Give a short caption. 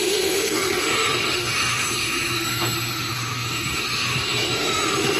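Small electric motor of a Kato 11-109 N-gauge powered chassis running as the model cable car travels along the track: a faint steady whir with a few light clicks.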